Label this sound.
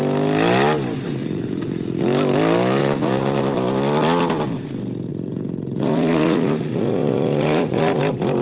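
ATV engine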